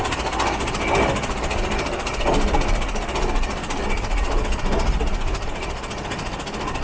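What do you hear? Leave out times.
Big Four 4-30 prairie tractor's four-cylinder engine running steadily as the tractor drives along, a rhythmic mechanical clatter.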